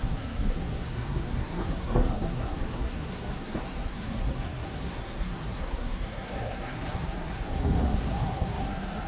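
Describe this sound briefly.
Steady rain with rolling thunder.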